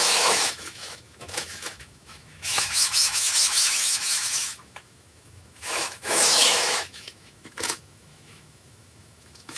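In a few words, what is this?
stencil peeling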